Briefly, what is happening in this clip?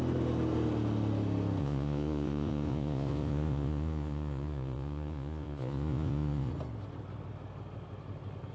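Ducati Monster 620 i.e.'s air-cooled L-twin engine pulling the bike along, its pitch rising under throttle and dropping back at gear changes several times.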